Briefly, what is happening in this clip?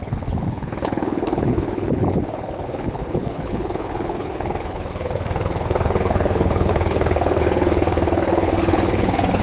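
A low-flying aircraft passing overhead.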